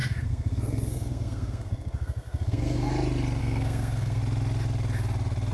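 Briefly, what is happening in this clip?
Royal Enfield Himalayan's single-cylinder engine running steadily as the motorcycle rides slowly up a dirt track, its note shifting slightly now and then.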